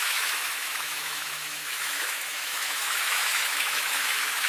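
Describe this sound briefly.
Small waves of shallow seawater lapping and washing over a sandy beach, a soft hiss that swells and eases with each wash.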